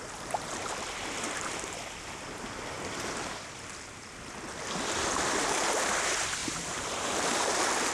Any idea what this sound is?
Soundscapes > Nature
250814 212123 PH Masasa beach at night binaural
Masasa Beach at night (binaural, please use headset for 3D effects). I made this binaural recording at night, on a beautiful sand beach called Masasa beach, located in the south of Tingloy island, in Batangas province, Philippines. One can hear waves and wavelets lapping the sand, and a cricket. Recorded in August 2025 with a Zoom H5studio and Ohrwurm 3D binaural microphones. Fade in/out and high pass filter at 60Hz -6dB/oct applied in Audacity. (If you want to use this sound as a mono audio file, you may have to delete one channel to avoid phase issues).